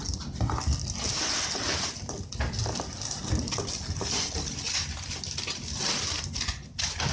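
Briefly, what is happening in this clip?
Plastic wrapping and foam packing rustling and crinkling as a laptop is handled and slid out of its cardboard box, coming and going in irregular swells.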